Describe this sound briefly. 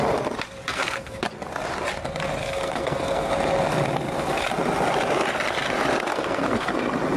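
Skateboard wheels rolling over smooth concrete, a continuous roar broken by sharp clacks of the board.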